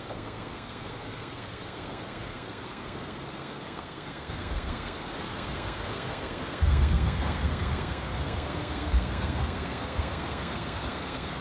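Heavy tropical rain pouring down in a dense, steady hiss. From about six and a half seconds in, a louder low rumble joins it.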